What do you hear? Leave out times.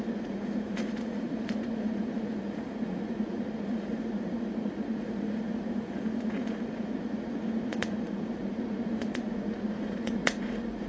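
TIG welder running with a steady electric hum as a bead is laid on cast iron.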